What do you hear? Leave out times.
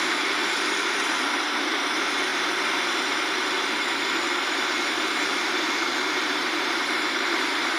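A few light knocks.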